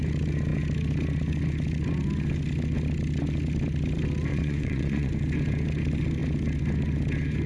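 Motorcycle engine running at a steady cruising speed, its note holding constant, over a steady rush of wind.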